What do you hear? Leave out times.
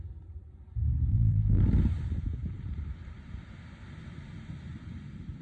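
Buried blasting charges detonating to excavate a canal.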